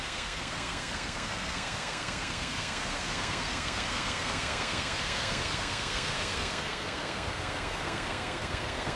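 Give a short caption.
The Braid Burn, a shallow rocky stream, rushing and splashing over stones and a small weir: a steady rushing noise.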